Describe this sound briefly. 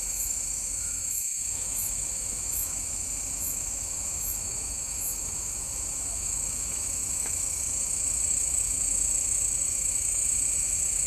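Insects, likely crickets, keep up a steady high-pitched chorus.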